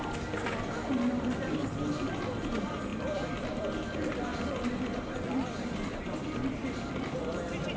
ул. Кирова, Челябинск, Челябинская обл., Россия - walking people, children, sound advertising, laughter, scattering of small coins.
One of the main walking roads of Chelyabinsk. People relax and go to the cafe. Lots of sculptures.